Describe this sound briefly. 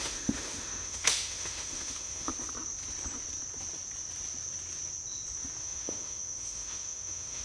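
A bow shot at a deer.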